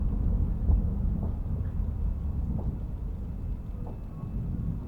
New Years celebrations in Malvern Wells. Recorded in my back garden using a Sound Devices Mix Pre 6 11 at 32bitFP x 24K with 2x Sennheiser MKH 8020s. The sounds are coming from nearby and across the Severn Valley eastwards towards Bredon Hill.
West Midlands, England, United Kingdom, 1 January 2021